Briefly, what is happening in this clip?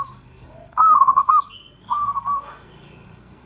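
Zebra doves (perkutut) cooing.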